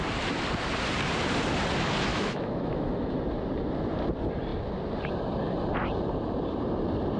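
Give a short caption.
Loud, steady rushing roar of whitewater rapids around a kayak running a big drop.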